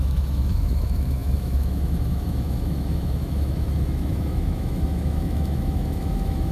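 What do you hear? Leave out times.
Steady low road and engine rumble inside the cabin of a moving car.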